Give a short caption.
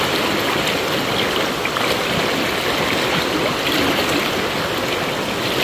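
Fast-flowing stream water rushing steadily.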